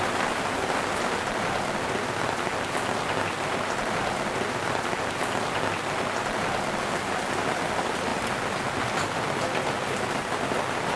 Unnamed Road, Tinos, Greece - Rain
Listening to the rain fall on the village of Volax. Recorded with Zoom by the soundscape team of E.K.P.A. university for KINONO Tinos Art Gathering.
26 July 2018, 13:00